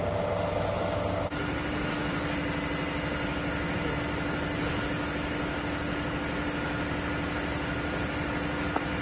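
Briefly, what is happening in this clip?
A fire engine runs steadily with its even engine and pump hum, under the hiss of a hose spraying water onto a burning vehicle.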